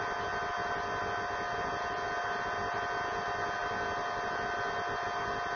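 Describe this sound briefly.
Steady hiss with a constant high hum under it, unchanging throughout.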